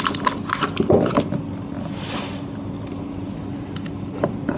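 Packaging of a Furuta chocolate egg being handled as the foil-wrapped egg is taken from its box: light crinkling and small clicks, with one sharper click about a second in and a short soft rustle a little later, then only faint ticks of handling.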